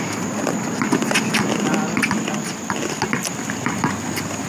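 Players' sneakers slapping on an asphalt court as they run, mixed with a basketball bouncing, in irregular sharp knocks.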